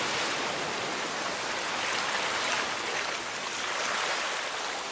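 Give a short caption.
Small sea waves washing in and out on a pebble beach, the surf swelling and fading slowly.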